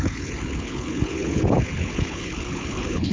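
Bicycle rolling over pavement and then rough sandy ground: a steady low rumble, with a few short knocks and rattles from bumps, the loudest about one and a half seconds in.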